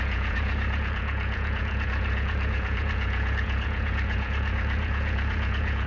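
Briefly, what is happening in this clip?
Case 580 backhoe's engine idling steadily and loudly.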